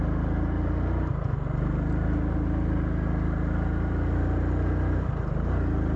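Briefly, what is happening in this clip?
Small step-through motorcycle engine running under way.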